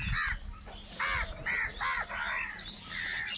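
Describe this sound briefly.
A flock of house crows cawing constantly, many harsh calls overlapping as they crowd around food. A few low rumbles come and go underneath.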